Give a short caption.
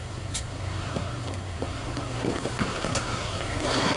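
Rubber buckle overshoes being worked on and fastened.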